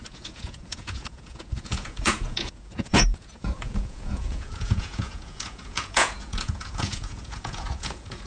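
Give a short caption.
Close-up leatherwork handling sounds: leather rubbed and scraped against a wooden bench while dye is worked in, and small rustling and scraping.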